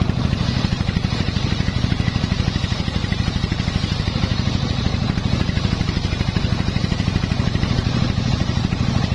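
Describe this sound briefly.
Large engine-driven circular saw ripping a long waru (sea hibiscus) timber lengthwise: a steady engine drone under the high whine of the blade cutting.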